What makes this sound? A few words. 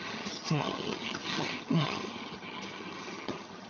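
footsteps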